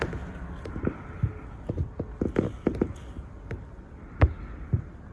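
Scattered soft taps and knocks, irregular and a second or so apart, over a faint steady background hiss.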